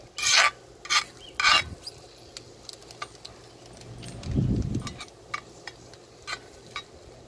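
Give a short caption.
Metal utensil scraping and tapping on a cast-iron griddle as scrambled eggs, sausage and cheese are stirred.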